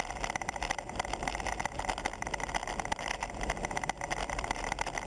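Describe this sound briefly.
Steady wind rush and road rumble buffeting a bike-mounted camera's microphone as a road bicycle rides along at speed.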